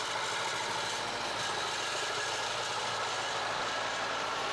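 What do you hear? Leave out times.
Zetor 7011 tractor's diesel engine running steadily close by: a loud, even mechanical din with a rasping edge.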